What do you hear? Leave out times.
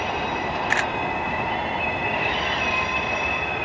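Passenger cars backing slowly around a curved steel trestle, their wheel flanges squealing in several held high tones that swell and fade over a steady rumble of the wheels, with a few sharp clicks.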